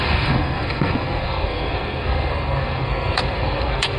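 Several short, sharp plastic clicks over a steady low background rumble. The brightest click comes near the end, as a finger presses on the hinged cover of the rear 220V power socket.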